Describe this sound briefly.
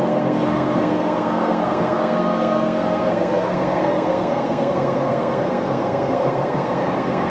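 C151 train running between stations with its Mitsubishi GTO-chopper traction whine over the rumble of wheels on rail.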